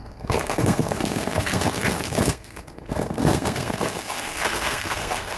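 Plastic shrink-wrap being torn and peeled off a Blu-ray box set, crinkling and crackling in two stretches with a short pause about halfway through.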